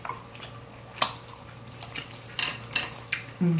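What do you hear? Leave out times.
Two people eating bibimbap: soft chewing, with scattered light clicks of a spoon and chopsticks against a stainless-steel mixing bowl and ceramic dishes.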